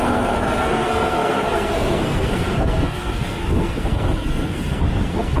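Subway train running along the platform. A motor whine fades out in the first couple of seconds, leaving the rumble of the wheels, with clacks over the rail joints in the second half.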